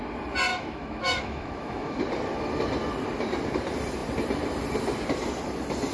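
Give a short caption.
Moscow Metro trains running past on open surface track.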